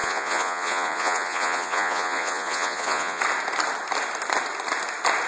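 Audience applauding, the dense clapping thinning toward the end into more separate, distinct claps.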